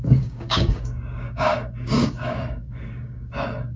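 A man breathing hard in short, sharp breaths and gasps, about five in all, in pain from the burn of an extremely hot chili-pepper chip.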